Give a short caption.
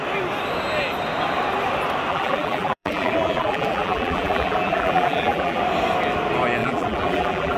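Football stadium crowd: the steady noise of thousands of fans' voices.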